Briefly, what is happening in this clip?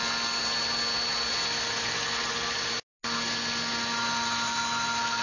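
5-axis CNC milling machine running steadily, its spindle and cutter whining with several steady tones.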